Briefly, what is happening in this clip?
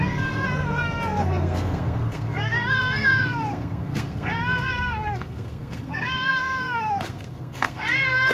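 Domestic cat meowing over and over at feeding time, about eight drawn-out meows, the last few shorter and fainter.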